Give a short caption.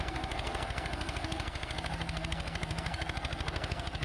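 Eicher 241 tractor's single-cylinder air-cooled diesel engine running steadily under load while pulling a tine cultivator through soil, with a rapid, even exhaust beat.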